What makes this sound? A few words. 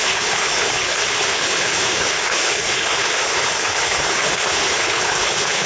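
skis on snow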